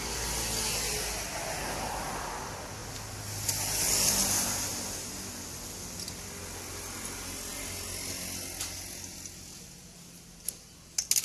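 Steady background traffic noise that swells as a vehicle passes about three and a half to four and a half seconds in, then eases off. A few sharp clicks come near the end.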